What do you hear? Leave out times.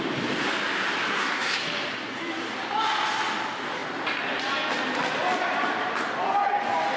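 Ice hockey game in play: indistinct voices of spectators and players throughout, with repeated sharp thuds and slams of the puck and players hitting the boards.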